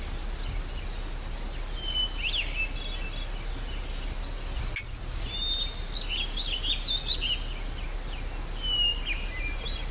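Open-air ambience: a steady low rumble with small birds twittering on and off in quick high chirps, and one sharp click about four and a half seconds in.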